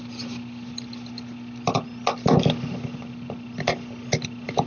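Scattered small, sharp clicks and taps of a precision screwdriver and tiny screws on an opened iPhone 4S's metal frame and tabletop as screws are taken out, starting about one and a half seconds in, with a faint steady hum underneath.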